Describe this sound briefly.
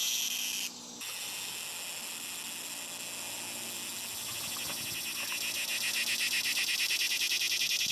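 Cicada singing: a loud, shrill, pulsing buzz that rises and falls in loudness.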